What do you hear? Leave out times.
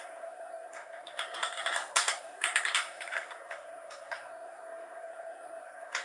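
Typing on a Razer BlackWidow Lite mechanical keyboard with Razer Orange switches.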